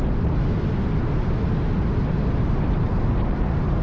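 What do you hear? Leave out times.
Kenworth W900 semi truck at highway speed: a steady low engine drone with road and wind noise.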